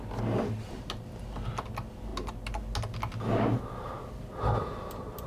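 Typing on a computer keyboard: a fast, uneven run of key clicks.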